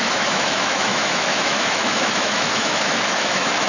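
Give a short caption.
Shallow mountain creek running over rocks and gravel: a steady rush of flowing water.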